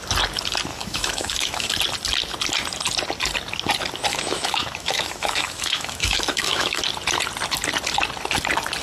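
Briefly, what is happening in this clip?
Two dogs eating a soupy mash of dried pollack, egg yolk and radish soup from wooden bowls, picked up close by a microphone.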